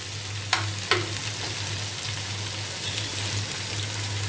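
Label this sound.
frying pan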